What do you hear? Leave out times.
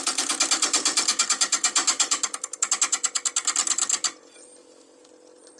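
Wood lathe running with a steady hum while a turning tool cuts a spinning black walnut bowl blank.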